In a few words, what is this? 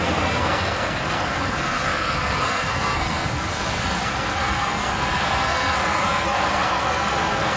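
jet engine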